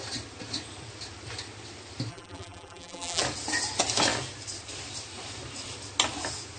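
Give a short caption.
Metal slotted spatula scraping and clinking against a metal kadhai as dry roasted vermicelli and vegetables are stirred together. The clinks come irregularly.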